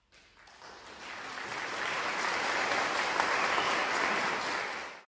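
Audience applause that starts about half a second in, swells over the next couple of seconds and is cut off abruptly near the end.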